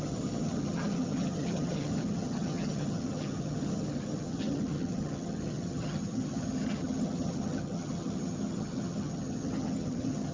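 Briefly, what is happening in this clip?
BTH-built diesel locomotive's engine running with a steady drone, heard from its cab.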